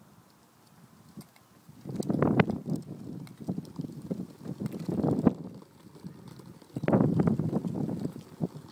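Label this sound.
bicycle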